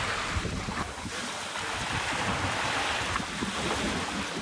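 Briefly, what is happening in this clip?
Wind and sea wash aboard a wooden tall ship under sail, with wind buffeting the microphone.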